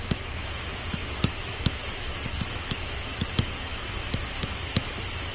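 Stylus tapping and clicking on a tablet PC screen during handwriting: irregular sharp clicks, about two a second, over a steady low hum.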